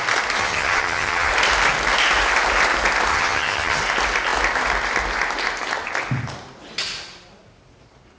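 Audience applauding, loud and dense for about six seconds, then dying away, with one brief sharp noise about six and a half seconds in.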